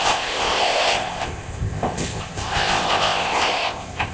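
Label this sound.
concrete screed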